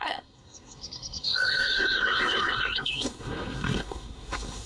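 Horse whinnying: one long, high, wavering whinny starting about half a second in and fading out after about three seconds.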